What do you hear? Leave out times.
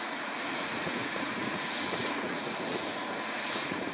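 Airbus AS350 Écureuil helicopter running on the ground with its main rotor turning: the steady whine and hiss of its turboshaft engine, with a steady high tone throughout.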